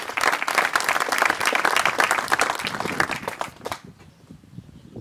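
An audience applauding, dense clapping that stops abruptly about four seconds in.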